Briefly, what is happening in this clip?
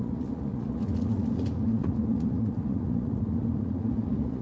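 Car driving at a steady pace.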